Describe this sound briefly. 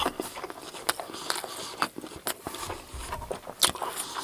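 A bite into a McDonald's Chicken Big Mac.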